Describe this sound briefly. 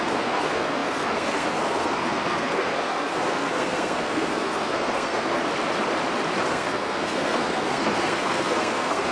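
River whitewater rapids rushing steadily.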